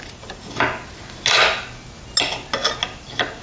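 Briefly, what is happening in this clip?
Open-end wrench working rusty nuts loose on an old tobacco cutter: a string of short metallic clicks and scrapes.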